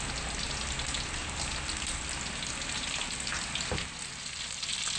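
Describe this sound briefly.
Salted fish frying in hot oil in a wok: a steady sizzle with scattered pops and crackles.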